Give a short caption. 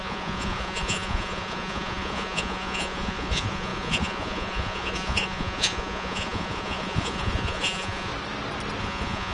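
Steel lug fasteners clinking and clicking as they are placed and threaded by hand onto a tractor wheel hub, in scattered light metallic clicks over a steady low hum.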